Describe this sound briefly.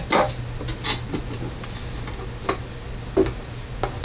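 Irregular clicks and knocks of hard plastic being handled: a small plastic sewing machine and its packaging being picked at and moved about, over a steady low hum.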